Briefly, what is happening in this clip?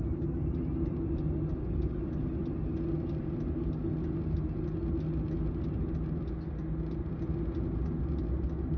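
Car driving at motorway speed, heard from inside the cabin: a steady low drone of tyre and engine noise.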